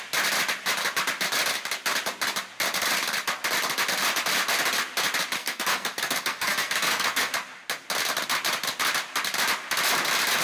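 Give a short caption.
A long string of firecrackers going off inside a conical brick firecracker-burning tower.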